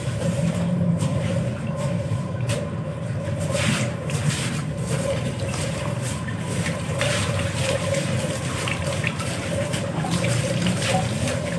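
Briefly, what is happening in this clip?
Water being poured onto the soil of a freshly root-pruned potted plant to water it in: a steady running and splashing with many small irregular splashes.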